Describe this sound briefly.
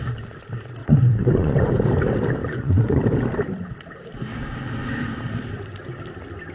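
Scuba diver breathing through a regulator underwater.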